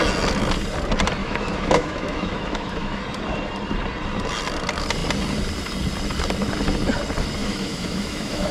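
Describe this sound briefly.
Electric mountain bike, a Trek Rail 7, ridden over a dirt trail.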